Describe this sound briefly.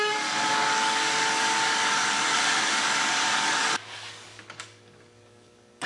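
Table-mounted router with a core box bit cutting a half-round groove through a block of wood. The motor's whine drops in pitch and recovers as the bit bites into the wood.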